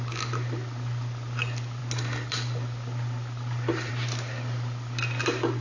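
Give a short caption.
Light metallic clicks and taps, irregularly spaced, of a hex key working the set screws that center the nozzle in a propane burner body. A steady low hum runs underneath.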